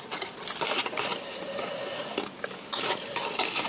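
Scissors cutting through cardstock in a series of short snips, the blades clicking with each cut.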